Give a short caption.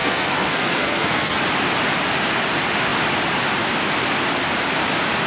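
A large waterfall pouring into churning whitewater below: a steady, even rush of falling water.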